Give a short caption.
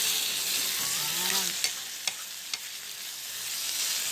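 Pork pieces sizzling in hot oil and tomato paste in a nonstick pan, stirred and turned with a spatula.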